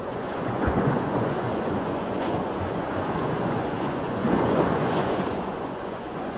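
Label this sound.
ocean waves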